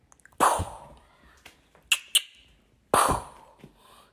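Pretend gunshots for a finger-gun game, heard twice: two quick clicks like a gun being cocked, then a bang that fades out.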